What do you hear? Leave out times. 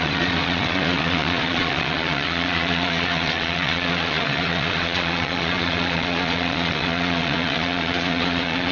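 Tata bus engine and road noise heard from inside the driver's cab while cruising on a highway: a steady drone with an even engine hum.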